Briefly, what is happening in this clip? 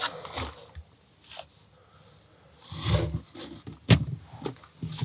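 LEGO plastic bricks being handled and snapped together.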